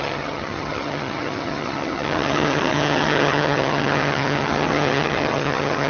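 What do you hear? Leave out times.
Perun MDS-170 electric multi-rip circular saw machine (two 45 kW motors) running with a steady hum.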